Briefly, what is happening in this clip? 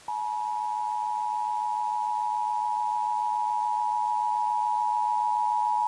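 Emergency Alert System SAME header.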